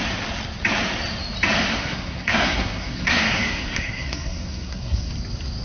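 Five crunching rustles in dry leaf litter in a steady rhythm, about one every 0.8 seconds, like footsteps through leaves. They stop about four seconds in.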